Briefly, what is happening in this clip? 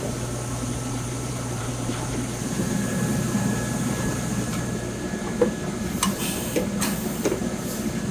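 Workshop noise from hand work on plastic motorcycle helmet shells over a steady low machine hum.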